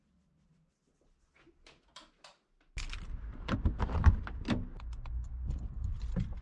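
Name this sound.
zipper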